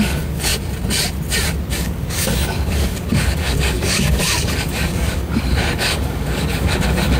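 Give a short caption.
Rustling, scraping and light knocks of things being handled and shifted around in a car.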